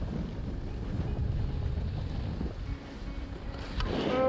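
Wind buffeting the action camera's microphone at skiing speed, a steady low rush. About four seconds in, a woman lets out a high cry that falls in pitch as she loses her balance and falls.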